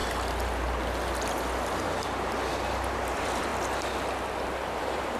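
Steady rush of a fast-flowing river running high, with a low rumble underneath that eases off about halfway through.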